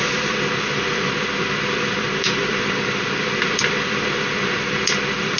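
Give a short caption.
Six short, sharp clicks of the soldering iron's small push buttons being pressed, spread out.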